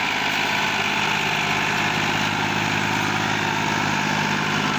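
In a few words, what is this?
tractor engine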